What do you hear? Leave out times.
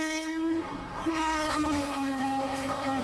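Electric locomotive's horn held in one long blast as the train runs through the station.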